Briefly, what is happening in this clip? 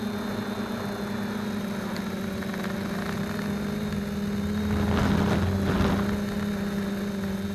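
Small quadcopter's electric motors and propellers whining steadily, recorded by a camera mounted on the quadcopter itself.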